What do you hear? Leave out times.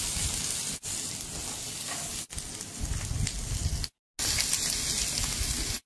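Food sizzling on a hot stone grill slab: a steady hiss, broken by abrupt cuts and a few short silent gaps.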